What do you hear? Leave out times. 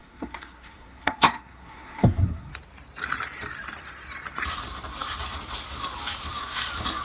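A wooden paddle pop stick stirring wet concrete mix in a plastic cup.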